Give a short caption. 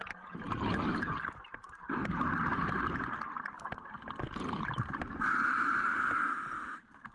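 Scuba diver breathing through an open-circuit regulator underwater. Hissing inhalations alternate with gurgling rushes of exhaled bubbles in a slow, repeating breathing cycle.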